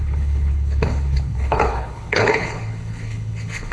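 Rustling and knocking from hands and a rag working around the oil filter area, with one sharp knock a little past halfway, over a steady low hum.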